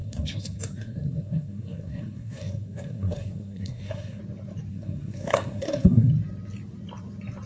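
A pit bull chewing and crunching its food from a bowl, with irregular wet bites and clicks. A louder low thud comes about five and a half seconds in, over a steady low hum.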